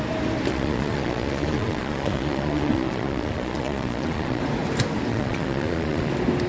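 Steady low rumble of an open-air metro and train station platform, with a faint humming tone from a train that grows stronger near the end and one sharp click about four and a half seconds in.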